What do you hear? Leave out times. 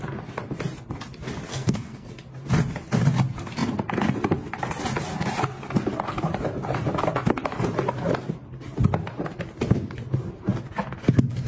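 Hands handling packaging: paper and cardboard rustling, with many quick taps, clicks and knocks as boxes and lids are moved about.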